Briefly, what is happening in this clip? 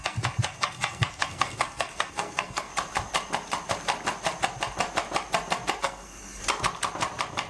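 Wire whisk beating eggs in a glass bowl.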